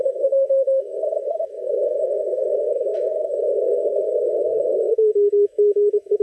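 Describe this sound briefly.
Amateur radio transceiver's receiver audio through a narrow CW filter: a band of hiss carrying Morse code tones from a pileup of stations calling on 30 metres. Their pitches slide up and down as the VFO is tuned across the split.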